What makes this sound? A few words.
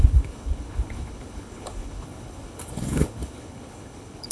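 bird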